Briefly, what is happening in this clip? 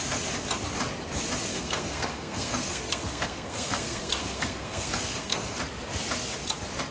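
Cornetto cone filling machine running.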